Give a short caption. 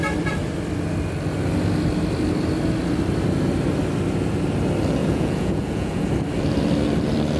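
Motorcycle engine running in heavy road traffic, with vehicle horns beeping.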